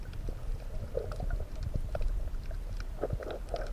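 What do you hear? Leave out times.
Muffled underwater sound picked up by a submerged camera: a low rumble of water moving around the housing.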